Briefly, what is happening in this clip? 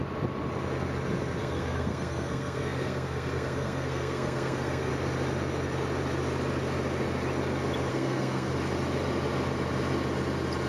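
Excavator-mounted hydraulic vibratory plate compactor running against gravel, with the excavator's diesel engine running under it.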